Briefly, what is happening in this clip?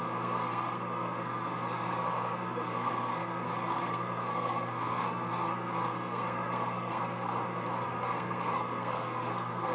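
Boley 8mm watchmaker's lathe running with a steady motor hum while a hand file rasps against the spinning SM45C steel workpiece in repeated strokes.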